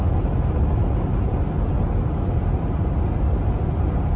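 Steady road noise heard inside a moving car at highway speed: a low rumble of tyres on the wet road and engine drone.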